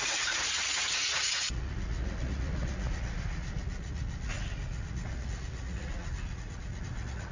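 Compressed-air gun hissing loudly as it blows dust out of a scooter's CVT pulley, cut off abruptly about one and a half seconds in. Then comes a rough scratching of sandpaper rubbing on the centrifugal clutch shoe linings, roughening them so the dust-glazed linings grip and don't slip, over a low background rumble.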